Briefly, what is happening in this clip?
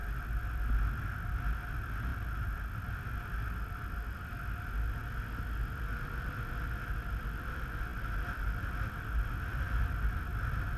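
Airflow buffeting the camera's microphone in paraglider flight: a steady low rumbling wind noise that swells and eases.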